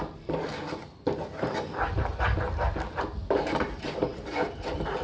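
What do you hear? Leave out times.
A spatula stirring and scraping thick, sticky moong dal halwa paste around a frying pan in quick repeated strokes.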